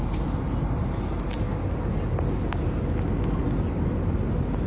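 Steady cabin noise of an airliner in cruise: a constant low rumble and rush from the engines and the airflow, with a few faint clicks.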